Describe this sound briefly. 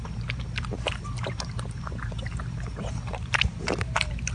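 A Portuguese Water Dog puppy chewing and mouthing at plants by the water's edge: scattered soft clicks and smacks over a steady low hum.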